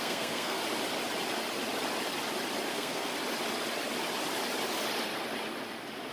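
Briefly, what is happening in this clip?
Heavy rain falling, a loud, even hiss.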